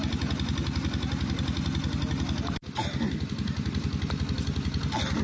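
An engine running steadily at idle with a rapid, even low throb. The sound drops out for an instant about two and a half seconds in, and there is a single sharp crack near the end.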